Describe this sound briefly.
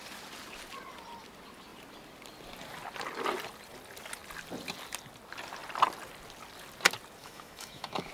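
Hands squishing and turning pieces of marinated raw lamb and onion in a stainless steel bowl, with a few sharp clicks against the metal.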